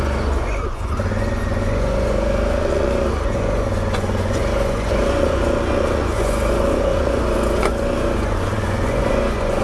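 Motorcycle engine running while riding, its revs rising and falling as the throttle changes.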